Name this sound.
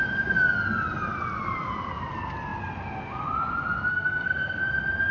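siren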